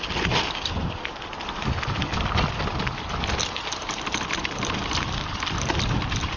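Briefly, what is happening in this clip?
Bicycle tyres crackling over a dirt and leaf-covered trail, with many small clicks and rattles from the bike.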